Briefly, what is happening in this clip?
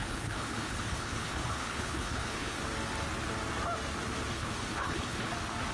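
Steady rush of a pond fountain's spray.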